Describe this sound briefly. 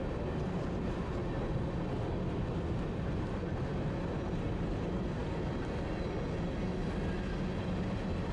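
Coal gondolas of a BNSF unit coal train rolling past at steady speed. Their steel wheels make a loud, unbroken rumble on the rails, with faint steady ringing tones mixed in.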